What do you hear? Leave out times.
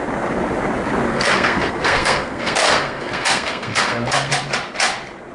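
Plastic 3x3x3 Rubik's cube being turned by hand: quick clicks and clacks as the layers snap round, coming in bunches.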